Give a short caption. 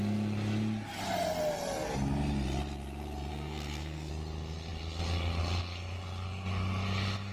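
Heavy diesel engine of a Volkswagen Constellation box truck running and being revved, its pitch stepping up and down as it pulls away and shifts.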